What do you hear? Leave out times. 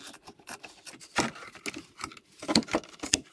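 Aviation tin snips cutting through a black plastic bucket wall.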